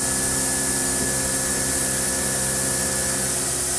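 Tormach 770M CNC mill spindle turning a quarter-inch four-flute ball end mill at 6,000 RPM while slotting a part: a steady machining hum with several held tones. The tones cut off near the end as the slotting pass finishes.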